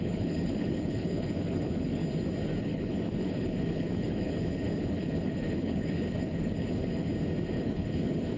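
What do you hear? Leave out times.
Helicopter engine and rotor noise heard from inside the cabin, loud and steady, with a faint steady whine above it.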